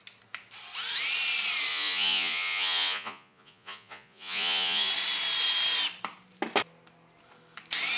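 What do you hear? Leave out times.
Cordless drill boring out a small copper fastener on a metal taillight bracket, run in four short bursts with its whine rising and falling as the trigger is eased. Light clicks and knocks of the metal part being handled come between the runs.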